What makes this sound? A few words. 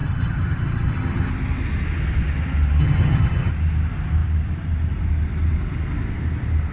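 tractor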